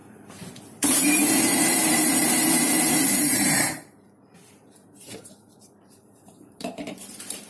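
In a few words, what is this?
mixer grinder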